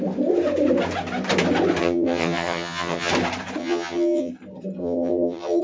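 Domestic pigeons cooing: a continuous run of low, throaty coos, with a brief pause about three-quarters of the way through.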